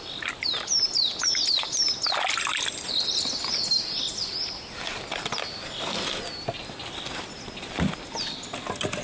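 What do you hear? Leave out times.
Small birds chirping over and over, short quick calls. Early on, water splashes and sloshes as tomatoes are washed by hand in a tub of water. Later, dry sticks knock and clatter as they are stacked in a stone fire pit.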